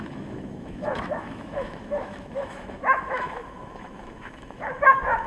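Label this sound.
dog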